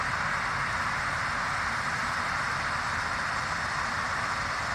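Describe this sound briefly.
Steady, even outdoor background noise with no distinct calls or events.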